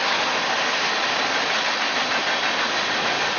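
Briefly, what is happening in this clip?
Freight train cars rolling past at speed: a steady, loud rush of steel wheels on rail with faint clickety-clack of wheels over rail joints.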